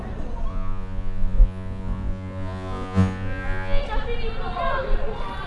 Rue du Stade, Piney, France - Récréation dans la cour du collège
C'est l'heure de la pause de l'après-midi au collège des Roises, les élèves sortent dans la cour.